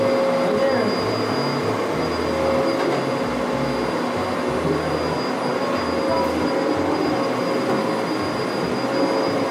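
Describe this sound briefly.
Upright vacuum cleaner running steadily as it is pushed over carpet, its motor noise carrying a constant whine.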